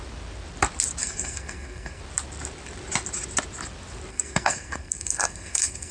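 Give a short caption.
Fingers and a fingernail picking and peeling at the black plastic wrapping of a small battery pack.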